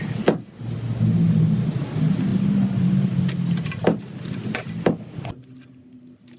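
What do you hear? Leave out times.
Sharp clicks and knocks of a carbon bike frame and tools being handled on a wooden workbench, over a low engine-like hum.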